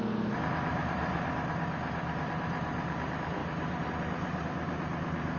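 AGTruck farm truck's engine running steadily as the truck drives slowly past. The note shifts about half a second in, then holds even.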